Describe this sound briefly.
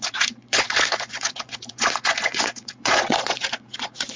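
Foil wrapper of a Panini Valor football card pack being torn open and crinkled by hand.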